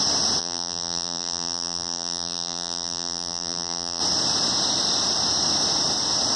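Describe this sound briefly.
Steady rush of a fast mountain river over rocks, with a continuous high-pitched drone on top of it.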